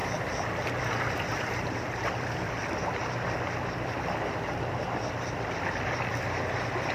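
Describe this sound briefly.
Steady rushing noise of moving water, with a low steady hum beneath it and a few faint clicks.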